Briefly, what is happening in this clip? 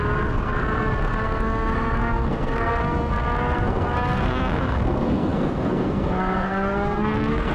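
Yamaha MT-09's three-cylinder engine with a full aftermarket exhaust pulling through the gears under steady acceleration.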